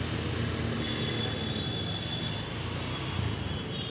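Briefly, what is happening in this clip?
Busy market street ambience: motorcycle and scooter engines running and passing close by, over steady traffic noise and crowd chatter.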